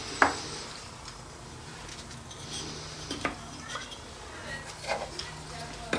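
Small wooden pieces and a metal square being handled and set down on a workbench glue-up board: one sharp click a little under half a second in, then a few softer taps.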